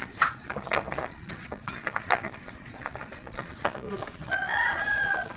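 Scattered sharp clicks and clinks of hand tools and bolts being worked at the top of a scooter's CVT cover, then a rooster crowing once for about a second near the end.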